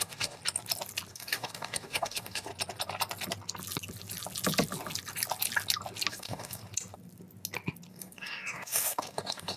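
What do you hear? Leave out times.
Close-miked eating sounds of noodles: wet slurping and chewing, with a dense run of small smacks and clicks.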